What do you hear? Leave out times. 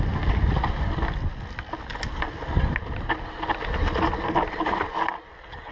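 Canyon Grand Canyon CF SL 8.9 carbon hardtail mountain bike riding fast down a dirt singletrack: wind buffeting the microphone as a low rumble, with tyres on dirt and the bike rattling over bumps in scattered sharp clicks.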